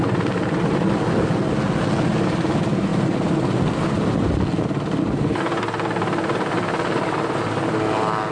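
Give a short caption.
Helicopter rotor and engine running steadily as it carries a gondola tower section slung on a long line.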